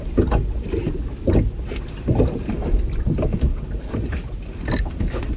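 Wind rumbling on the microphone and water lapping against a small boat, with scattered light knocks.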